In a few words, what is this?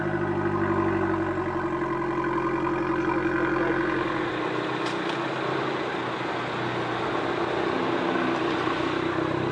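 car engine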